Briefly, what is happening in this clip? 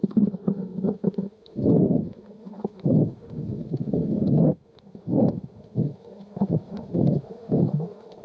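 Muffled underwater rumbling and gurgling heard through a phone sealed in a waterproof case under water.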